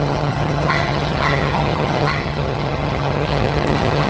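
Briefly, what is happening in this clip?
Class 09 diesel shunter's engine running steadily.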